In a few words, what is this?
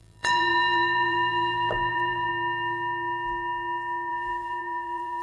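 bell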